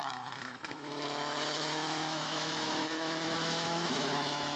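A Subaru Impreza WRC rally car passing close at speed, a rush of tyre and engine noise with a few sharp cracks in the first second. Then its engine note holds steady as it pulls away, changing pitch about four seconds in.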